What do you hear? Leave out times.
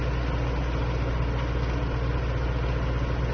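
Concrete mixer truck's diesel engine running steadily.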